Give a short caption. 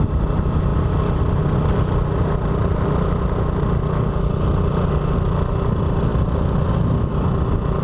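Small motorcycle engine running steadily while riding through town traffic, with constant road and wind noise.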